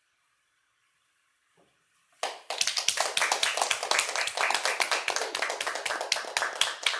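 A couple of seconds of near silence, then a small audience breaks into applause, dense clapping that starts about two and a half seconds in and runs on, thinning near the end.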